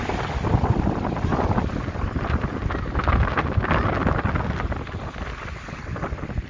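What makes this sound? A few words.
wind and waves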